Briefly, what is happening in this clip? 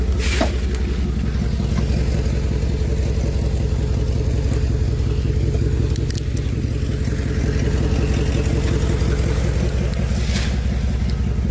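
Chevrolet Z71 pickup truck's engine idling steadily, with a few brief sharp clicks now and then.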